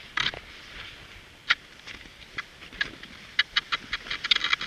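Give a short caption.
Cross-country skis and poles on snow.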